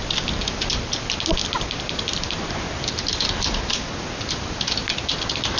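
Computer keyboard typing: faint, irregular runs of quick key clicks.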